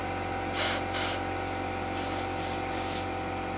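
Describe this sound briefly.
Pancake air compressor running steadily, with several short hissing blasts of compressed air from a blow gun, blowing dust out of drilled holes so the epoxy will bond.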